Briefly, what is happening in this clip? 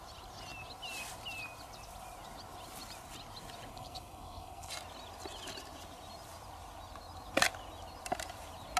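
Scattered short clicks and knocks of a knife and freshwater mussel shells as the shells are pried open and handled, over a steady faint outdoor hiss.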